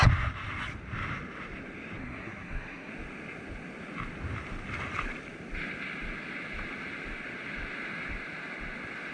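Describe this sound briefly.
Ocean surf breaking and foamy wash hissing steadily, mixed with wind on the microphone.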